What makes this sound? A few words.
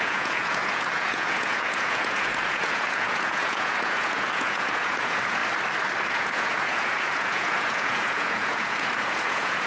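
applause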